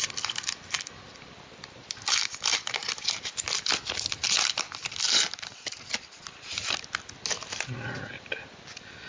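Foil wrapper of a trading-card pack being torn open and crinkled by hand: a run of sharp rips and crinkles lasting several seconds, then dying down.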